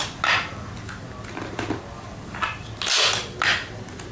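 Paper and scotch tape being handled: short, sharp rasping bursts, a pair about half a second and half a second in and another pair about three and three and a half seconds in.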